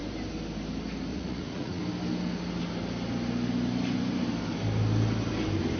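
A PAZ-320414-05 Vektor city bus's engine heard from inside the passenger cabin, pulling away and picking up speed, its note rising and growing louder from about one and a half seconds in, over road and cabin rattle noise.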